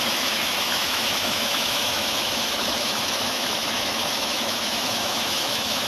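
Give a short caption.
Water rushing steadily down a small stone channel and cascade and churning through the paddles of a turning wooden water wheel.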